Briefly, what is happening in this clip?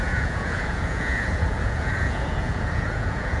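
Crows cawing several times, spread out, over a steady low rumble of background noise.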